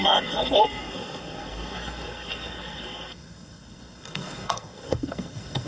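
The tail of a recorded phone-audio argument: a brief voice in the first second, then the recording's steady background hiss, which cuts off abruptly about halfway through. A single sharp click follows a little later.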